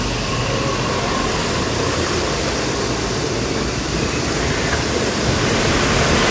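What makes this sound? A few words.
traffic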